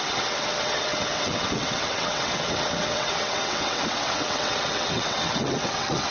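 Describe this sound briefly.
Leadermac LMC 423C four-sided planer/moulder running, its cutter-spindle motors and feed giving a steady whine and hum.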